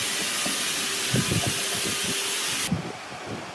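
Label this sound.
compressed air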